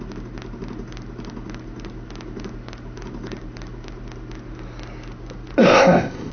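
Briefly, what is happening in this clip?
Homemade rotary switch running, its hard-drive bearing contacts clicking in a fast, even train as they make and break the circuit that pulses the coils, over a low steady hum.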